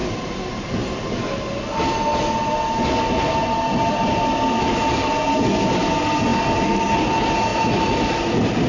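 Meitetsu 6500 series electric train running slowly into a station, its wheels rumbling on the rails. About two seconds in, a steady high-pitched squeal starts and holds until shortly before the end.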